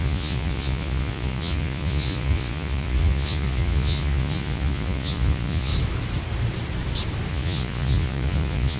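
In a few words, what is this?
crochet hook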